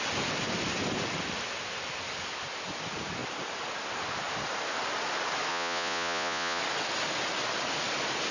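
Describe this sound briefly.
Ocean surf washing and breaking against lava rocks, a steady rush that swells and eases.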